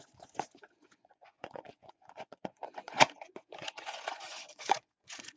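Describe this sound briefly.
Foil wrappers of Bowman Chrome trading-card packs crinkling and tearing on and off as packs are handled and ripped open, with a few sharp clicks.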